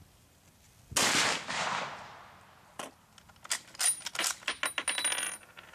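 A single shot from an M71/78 Dutch Beaumont-Vitali 11mm single-shot/repeating bolt-action rifle about a second in, ringing out for about a second. Then come a quick run of sharp metallic clicks as the bolt is worked and the spent brass case is ejected, clinking onto the table.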